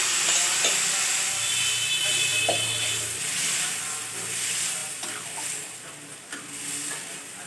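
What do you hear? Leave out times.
Metal spoon stirring and scraping masala as it fries and sizzles in a steel pan over a wood fire.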